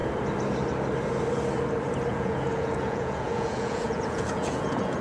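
A steady mechanical drone with a constant hum, like a distant motorboat engine. In the last second or so come small water splashes and drips as a small bass is let back into the lake beside the kayak.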